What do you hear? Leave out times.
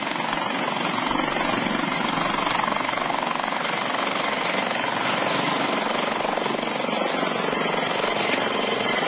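Dauphin-type twin-turbine medevac helicopter lifting off and climbing away, a loud, steady rotor and turbine sound carrying a high whine of several steady tones.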